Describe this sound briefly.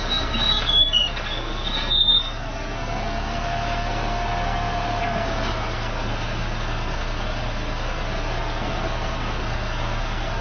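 Komatsu D275A-2 crawler dozer driving on its steel tracks: the diesel engine runs steadily.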